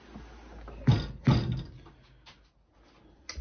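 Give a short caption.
Hotpoint 1012 spin dryer being tipped over and handled: scattered knocks and clicks.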